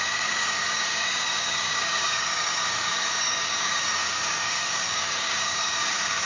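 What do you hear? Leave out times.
Einhell TC-BS 8038 800-watt belt sander running steadily while a knife blade is held against its abrasive belt, grinding the edge: a constant hiss with a faint steady whine.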